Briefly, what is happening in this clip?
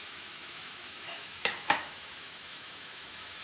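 Grated cabbage, onion and capsicum sizzling in hot oil in a kadhai, a steady hiss.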